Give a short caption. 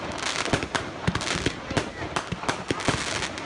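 Fireworks display: aerial shells going off in rapid, overlapping bangs and crackles, with no break.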